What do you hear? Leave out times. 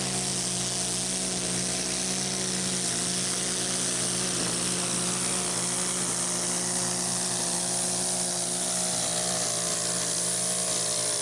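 Gas string trimmer running at high throttle, its engine pitch dipping now and then as the spinning line cuts grass along the curb edge.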